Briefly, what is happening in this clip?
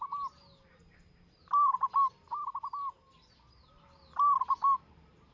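Local zebra dove (perkutut) singing loudly.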